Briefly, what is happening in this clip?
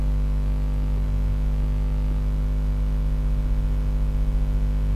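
Steady electrical mains hum with a light hiss, picked up in the recording.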